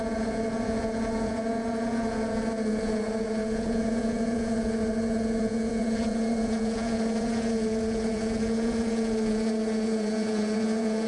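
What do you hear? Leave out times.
Steadidrone quadcopter's electric motors and propellers humming steadily, heard up close from the camera on board, with gusty wind buffeting the microphone.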